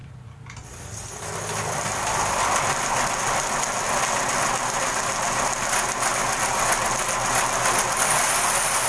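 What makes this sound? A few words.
bandsaw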